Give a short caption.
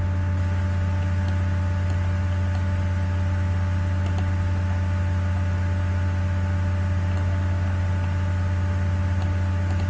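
Steady electrical hum with a low drone and several thin constant tones over a hiss, no speech.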